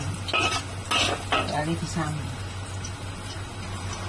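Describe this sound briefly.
Metal spatula scraping and clanking against a carbon-steel wok during stir-frying.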